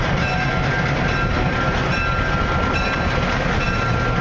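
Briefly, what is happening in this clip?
Ex-Lehigh Valley ALCO RS-3m diesel locomotive running, a steady engine rumble under a steady high whine.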